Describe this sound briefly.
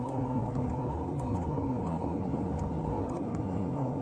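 Cabin sound of a 2010 Gillig BRT transit bus under way: engine and drivetrain running with a steady whine over road noise.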